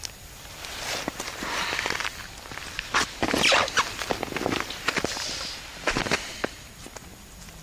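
Snow and ice crunching, with jacket rustling, as an ice angler kneeling on snow moves and reaches down into his fishing hole; a run of irregular sharp crunches and clicks, loudest around the middle and again later on.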